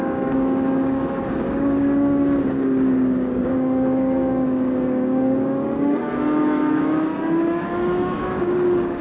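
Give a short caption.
Suzuki GSX-R1000 inline-four engine running at steady high revs, its pitch holding with small shifts.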